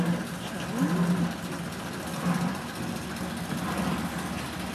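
Engine of a small narrow-gauge diesel locomotive running slowly as it approaches hauling coaches, a low note that swells and fades unevenly.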